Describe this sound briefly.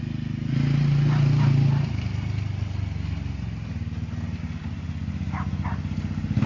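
Small youth four-wheeler (ATV) engine running as it is ridden around a grass field.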